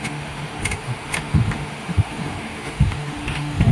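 Irregular metal clicks and taps as pliers grip and work the toothed metal ring on top of a spa air blower, over a steady low hum.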